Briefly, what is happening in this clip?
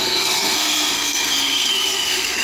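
Electric concrete slab cutter with a 14-inch blade running steadily as it wet-cuts through a concrete roof slab: a continuous even-pitched motor whine under a grinding hiss.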